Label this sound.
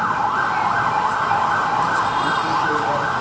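siren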